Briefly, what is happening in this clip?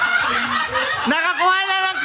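A group of people laughing and talking excitedly over one another, several voices at once.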